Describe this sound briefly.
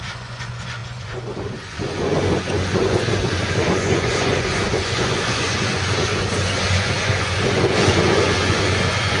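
New Holland T8020 tractor's diesel engine running steadily with a low drone while pulling a forage loading wagon over the field.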